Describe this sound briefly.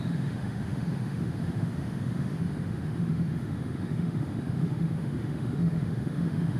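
Motorcycle engines idling in a dense crowd make a steady low rumble.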